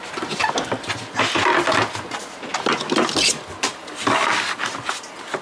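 Plastic ice packs and small glass vaccine vials knocking and rustling as they are packed by hand into a vaccine carrier: scattered light clicks and clatters with a few short rustles.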